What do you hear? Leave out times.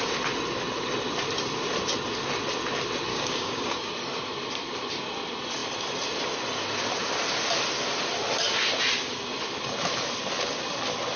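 Sugar syrup caramelizing and bubbling in a large aluminium pot, stirred with a metal ladle.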